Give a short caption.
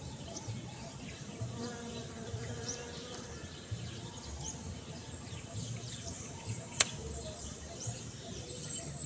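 Outdoor garden ambience: small birds chirping on and off in short high runs over a low, uneven rumble.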